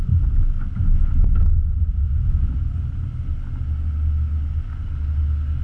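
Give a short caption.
2017 Nissan Armada SUV driving slowly over a dirt off-road trail, heard from a camera mounted low on its body by the front wheel: a loud, uneven low rumble from the vehicle and its tyres on dirt, with a few short knocks.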